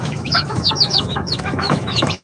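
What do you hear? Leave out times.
Day-old chicks of Ispenç, Brahma, bantam Cochin and Sultan breeds peeping constantly: rapid, high, falling cheeps.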